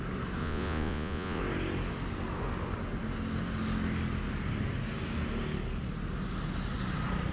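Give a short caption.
Yamaha Mio M3 scooter's small single-cylinder engine running while riding in traffic.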